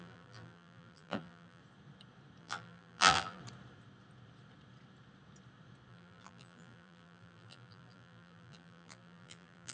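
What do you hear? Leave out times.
Scattered clicks and taps of a computer keyboard and mouse in use, over a faint steady hum.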